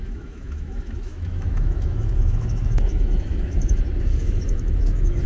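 4x4 driving over rough sandy ground, a low rumble heard from inside the cabin that grows louder about one and a half seconds in.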